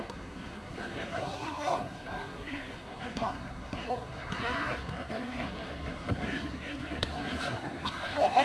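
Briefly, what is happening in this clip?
Footballs being kicked with short, sharp knocks, among the shouts and calls of players training together.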